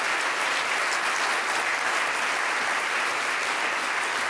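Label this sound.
applause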